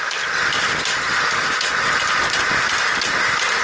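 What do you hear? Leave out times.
Pedal-powered rail bike rolling along railway track: a steady rolling noise of steel wheels on the rails, with many small clicks and rattles of the running gear.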